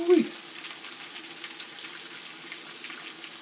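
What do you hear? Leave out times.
Steady sizzle of bacon frying in a pan.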